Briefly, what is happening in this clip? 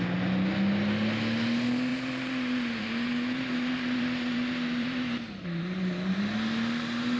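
Pro Stock pulling tractor's turbocharged diesel engine at full throttle under the load of a weight-transfer sled.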